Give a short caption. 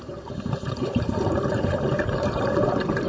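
Underwater water noise heard through a submerged camera.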